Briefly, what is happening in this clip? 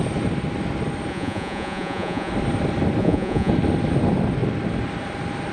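Steady jet whine from a parked Embraer regional jet: a held high tone over a broad rush. The low rumble swells a few times.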